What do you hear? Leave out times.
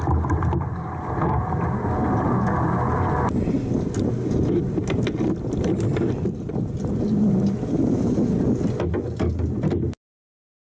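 Steady low rumbling of wind buffeting an action camera's microphone on open water, with a few light knocks from handling on the kayak.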